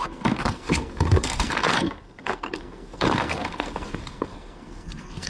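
Hard plastic clicks, knocks and scraping of PVC pipe and fittings being handled and fitted together, with a denser rattling scrape about one and a half seconds in and again near the middle.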